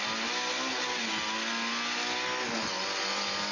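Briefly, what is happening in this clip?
Lada 2107 rally car's 1600 four-cylinder engine held at high revs under full throttle along a straight, heard from inside the cabin.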